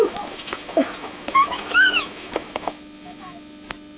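A domestic cat meowing: one rising-and-falling call right at the start and another about one and a half seconds in, followed by fainter short calls near the end.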